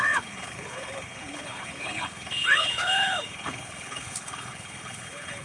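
A person's voice calls out twice in drawn-out shouts, each rising then falling: one right at the start and a louder one about two and a half seconds in. Under them runs the steady low hum of a vehicle engine idling.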